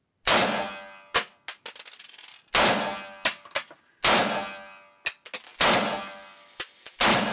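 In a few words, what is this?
rifle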